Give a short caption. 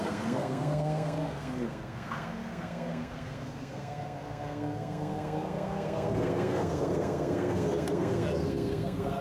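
A hillclimb competition car running hard at high revs.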